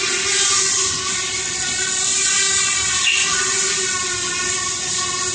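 Small quadcopter's four brushless motors and carbon fiber props hovering: a steady whine with a hiss of rushing air, rising and falling a little in loudness.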